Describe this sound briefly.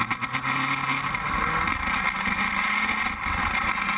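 Formula Speed 2.0 open-wheel race car's engine running at speed on track, heard from onboard over a rush of wind and road noise.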